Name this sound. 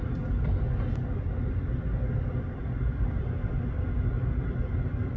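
rumble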